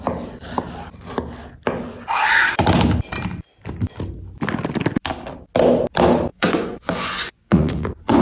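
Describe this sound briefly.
Kitchen knife cutting through cantaloupe and knocking on a cutting board: separate slicing scrapes and knocks with pauses between them.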